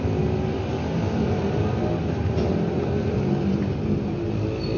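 A vehicle engine running steadily, with a low, rough hum that does not change.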